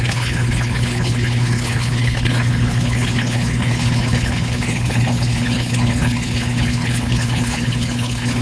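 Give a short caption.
Water trickling and splashing in a paludarium's pumped waterfall, over a steady low hum.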